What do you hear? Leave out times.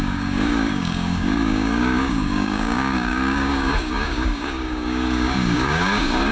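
Dirt bike engine heard onboard, close up, revving up through the gears and dropping off again and again as the throttle is opened and closed around a motocross track.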